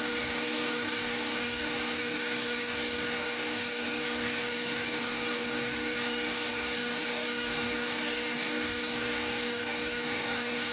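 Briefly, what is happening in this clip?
Steady electrical hum with hiss, made of several fixed tones that never change.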